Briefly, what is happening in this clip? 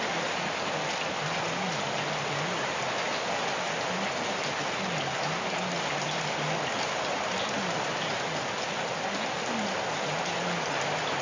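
Steady rain sound, an even, unbroken hiss, with the faint mumble of a voice buried low underneath: the hidden affirmations of a subliminal track.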